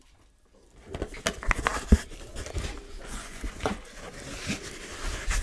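Cardboard box being cut open and its flaps handled: rustling and scraping with several sharp knocks, the loudest about two seconds in.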